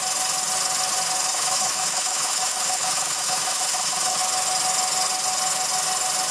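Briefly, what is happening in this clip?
Home-movie film projector running: an even mechanical hum with a few steady high tones, unchanging throughout.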